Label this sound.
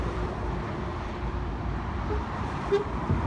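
truck horn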